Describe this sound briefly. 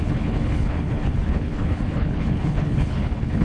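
Scania coach in motion, heard from inside the cabin near the rear: steady engine drone and road noise.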